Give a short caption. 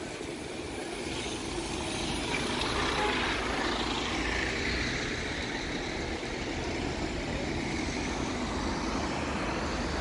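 Busy road traffic at a city junction.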